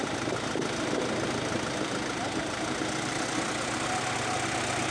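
Audi 80 estate car's engine idling steadily, with a few short knocks in the first second or so.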